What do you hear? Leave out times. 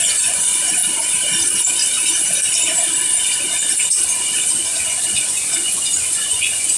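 Night chorus of crickets and other insects: several steady high-pitched trills layered together.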